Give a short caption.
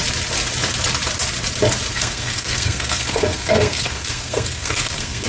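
Eggs sizzling in oil in a nonstick frying pan while a spatula breaks them up, its strokes scraping and tapping against the pan at irregular intervals over a steady hiss.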